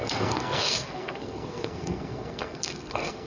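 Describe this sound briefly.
Close-miked eating: chewing and crunching.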